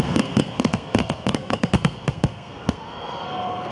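Aerial fireworks crackling overhead: a rapid string of sharp cracks that thins out and stops about two and a half seconds in, with one last crack just before three seconds.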